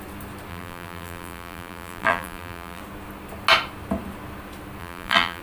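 A spoon clinking against a ceramic bowl while sauce is scraped out of it: three sharp clinks about a second and a half apart, with a softer knock between the last two, over a faint steady hum.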